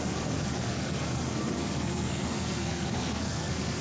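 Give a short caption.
Loud, steady roar of jet aircraft engines running on an airport apron, with a faint steady whine over it.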